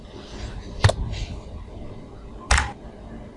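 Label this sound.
computer mouse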